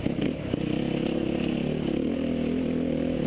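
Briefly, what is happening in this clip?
Enduro dirt bike engine ridden along a trail, revving up and down again and again through the throttle and gears, heard from the rider's helmet camera.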